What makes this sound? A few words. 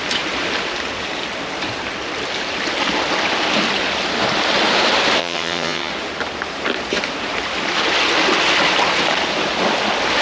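ocean waves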